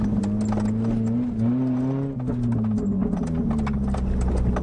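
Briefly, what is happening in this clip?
A 1992 Talon's four-cylinder engine running at moderate speed.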